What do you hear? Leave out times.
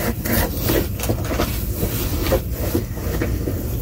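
Hands rummaging in a padded camera backpack: a run of irregular rustles, rubs and scrapes of nylon fabric and gear being handled as a tele-extender is looked for.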